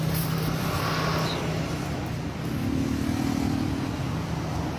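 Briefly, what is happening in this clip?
An engine running steadily nearby.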